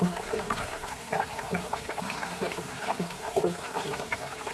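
Water trickling and gurgling faintly in short, irregular blips as it runs by gravity down a PVC pipe and hose into a PVC trough, filling a homemade gravity-fed chicken waterer.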